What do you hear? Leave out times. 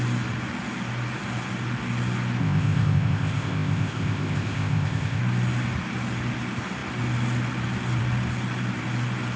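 A steady low mechanical hum with an even hiss behind it, unchanging throughout.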